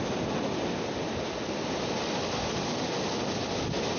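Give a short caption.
Rough Black Sea waves breaking and washing over shoreline rocks: continuous surf that swells and eases slowly.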